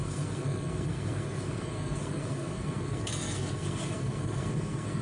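Pan of instant noodles at a rolling boil on a gas flame: a steady low rumble of bubbling water and burner. A brief clink a little over three seconds in.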